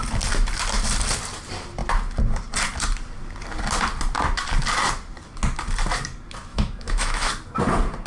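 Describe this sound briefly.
Trading-card packs from a Metal Universe hockey box being torn open by hand, their wrappers crinkling and rustling in irregular bursts, several of them louder.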